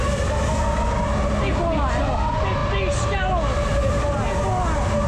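Several riders screaming and yelling on a fast-spinning fairground ride, over heavy wind rumble on the microphone.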